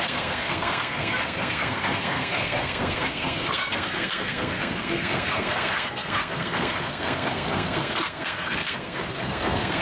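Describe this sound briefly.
Steam locomotive running, heard from inside its cab: a steady hiss of steam over constant rattling and clatter.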